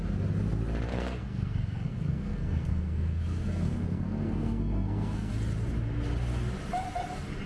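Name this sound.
motorcycle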